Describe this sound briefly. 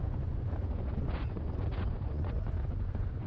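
BMW R 1250 GS boxer-twin motorcycle riding downhill, its engine under heavy wind noise buffeting the microphone.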